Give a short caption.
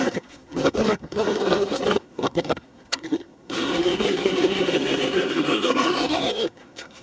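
Fine fret-saw blade cutting a thin aluminium strip by hand.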